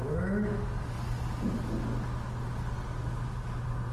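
A steady low hum, with a brief voice about half a second in and a fainter one around two seconds.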